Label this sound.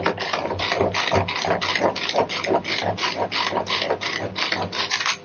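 food chopper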